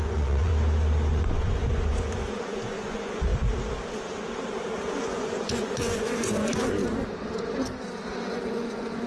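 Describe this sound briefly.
Honeybees buzzing steadily from an opened hive, with a few sharp clicks and scrapes as a metal hive tool pries a frame loose and it is lifted out.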